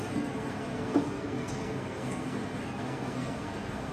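A bowl of blended ingredients being emptied into an enamelled stew pot on the stove, with one sharp knock against the pot about a second in, over a steady low kitchen hum.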